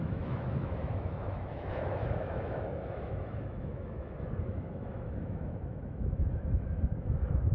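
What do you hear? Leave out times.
Boeing 737-800's twin CFM56-7B turbofan engines running at takeoff thrust as the airliner accelerates along the runway on its takeoff roll: a loud, continuous jet noise that swells and eases as it passes.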